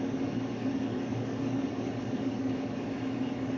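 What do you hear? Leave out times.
Ship's machinery running with a steady, unchanging low hum.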